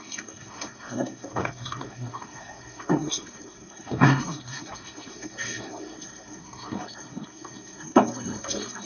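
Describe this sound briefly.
Wooden spoon stirring a potato-and-meat curry in an aluminium pot: irregular wet squelches, with sharp knocks where the spoon hits the pot.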